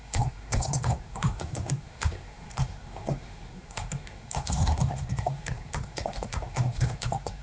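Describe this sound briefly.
Computer keyboard typing in irregular bursts of key clicks with short pauses.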